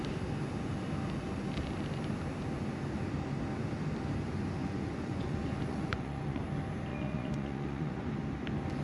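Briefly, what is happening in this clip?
Bombardier R142 New York subway car in motion, heard from inside the car: a steady rumble of wheels on rails.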